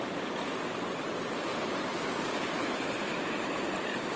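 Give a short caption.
Baltic Sea surf breaking and washing over shoreline rocks.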